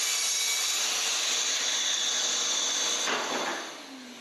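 Festool sliding mitre saw cutting through a timber handrail at full speed. About three seconds in, the cut ends and the motor's whine falls away as the blade spins down, with a short click near the end.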